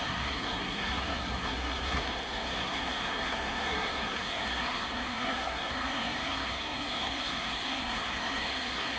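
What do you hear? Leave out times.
Onboard sound of an open-cockpit racing car at speed.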